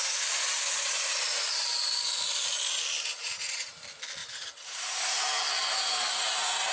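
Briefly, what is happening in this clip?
Angle grinder cutting into the rusty steel frame rails of a manure spreader, a steady high-pitched grinding whine.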